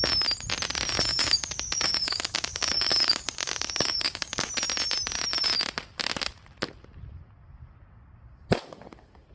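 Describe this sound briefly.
Brothers Pyrotechnics 'Bling Bling' 200 g consumer firework cake firing.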